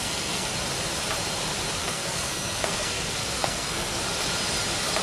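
Kobelco SK200 hydraulic excavator's diesel engine running steadily as it digs, with a few faint knocks.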